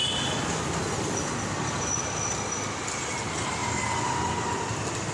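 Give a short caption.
Street traffic noise with vehicle horns honking.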